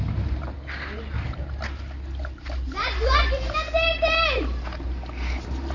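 A high-pitched voice holds a long, drawn-out call for about two seconds midway, rising at the start and dropping away at the end. A steady low rumble lies under it, with a few faint small sounds before it.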